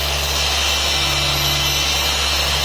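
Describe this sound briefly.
Rupes Bigfoot random-orbital polisher running steadily on car paint with a yellow foam pad and fine finishing polish, a constant hum with a hiss. This is the refining stage, where the polish's abrasives break down for maximum gloss.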